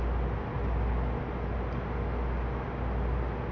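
Steady low rumble and hiss of background noise, swelling and easing every second or so, with a few faint ticks.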